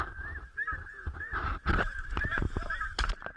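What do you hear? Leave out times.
A large flock of geese calling continuously overhead, a dense chorus of honks.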